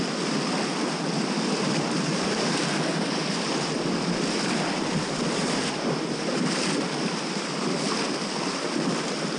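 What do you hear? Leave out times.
Fast mountain-river water rushing loudly, close to the microphone, with irregular sharper splashes.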